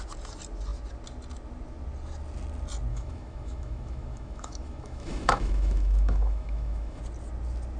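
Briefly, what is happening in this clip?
Small side cutters snipping a resistor's wire leads: a few sharp clicks.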